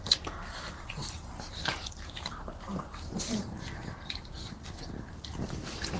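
A Shih Tzu chewing a thinly sliced chewy treat: faint, irregular crunching bites.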